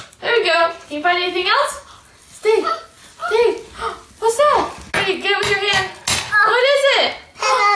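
A young child's voice babbling and vocalizing in short high-pitched phrases without clear words, with a few sharp clicks in between.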